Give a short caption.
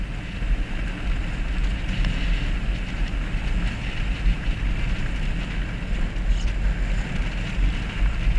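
Mountain bike ride heard through a helmet-mounted camera: steady wind rumble on the microphone with tyre and frame rattle from the trail.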